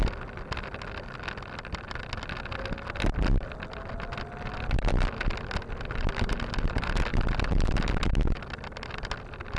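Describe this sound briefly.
Wind buffeting the microphone of a camera moving along a path.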